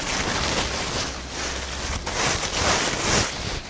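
Rustling hiss on the phone's microphone as the phone is moved about, swelling and fading about three times.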